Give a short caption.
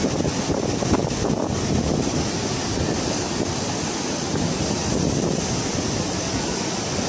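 Muddy floodwater of a wadi in flash flood rushing past in a loud, steady wash of noise, with wind on the microphone.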